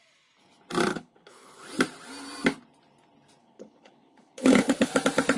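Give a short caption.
Circular saw mounted under a homemade plywood table saw running steadily.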